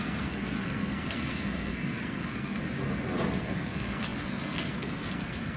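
Steady low drone of airport ramp and terminal background noise, with scattered faint clicks.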